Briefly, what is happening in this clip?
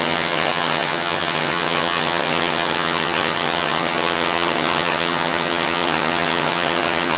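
Steady, even rushing of wind and water aboard a boat moving slowly under way.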